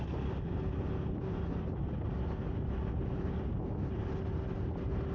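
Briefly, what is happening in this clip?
Motorcycle on the move, its engine running steadily under wind rushing over a helmet-mounted microphone.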